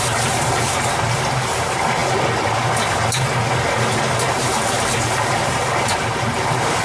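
Motorboat engine running steadily as the boat creeps slowly through shallow water, a low even drone heard from on board.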